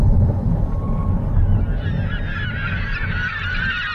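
A large flock of birds calling, many overlapping calls fading in about halfway through, over a low rumble that fades in the first half.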